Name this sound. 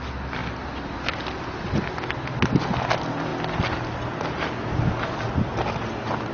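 motor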